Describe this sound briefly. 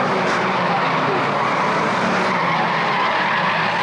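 Several saloon stock car engines running together in a race, revving and easing off so that their pitches keep rising and falling, with tyres skidding.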